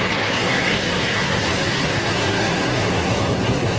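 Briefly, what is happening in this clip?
Airplane engines running at the airport, slowly growing louder with a steady whine.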